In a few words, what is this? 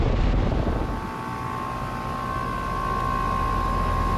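air conditioner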